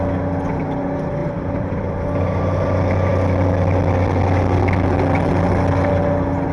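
T-80 tank's gas-turbine engine running steadily: a low rumble with a steady whine over it.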